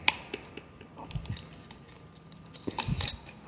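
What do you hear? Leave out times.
Scattered light clicks and knocks of a handheld WS-858 Bluetooth karaoke microphone being handled, moved about and stood upright on a hard floor.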